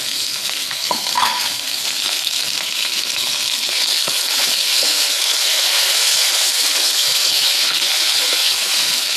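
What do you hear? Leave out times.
Sliced sausage, onions and bell peppers sizzling steadily in hot olive oil in a pot, with a few knocks as they are stirred with a wooden spoon.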